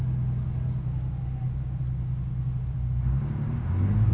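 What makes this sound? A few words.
ferry engine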